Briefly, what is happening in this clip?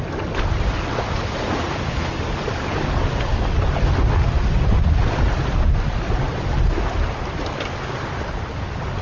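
Wind and small waves washing against the shore, a steady rushing noise.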